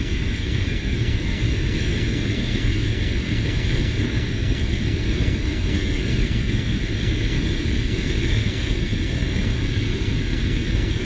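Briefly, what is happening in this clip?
SYM GTS 250 scooter's single-cylinder engine droning under steady wind rush on the camera microphone while cruising at road speed. The noise holds steady throughout.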